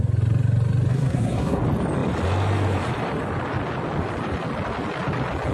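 Motorcycle engine running while riding, with wind rushing over the microphone. The engine's low hum is plainest in the first second or so, and the wind noise grows from about two seconds in.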